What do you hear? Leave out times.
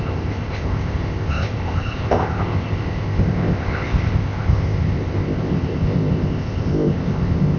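Kintetsu 9020 series electric train running, heard from inside the passenger car: traction motor and wheel-on-rail noise that grows steadily louder as the train gathers speed.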